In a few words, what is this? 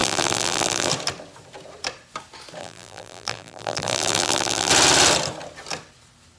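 sewing machine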